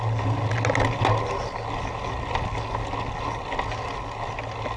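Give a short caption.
Cyclocross bike rolling over rough ground under a steady low rush.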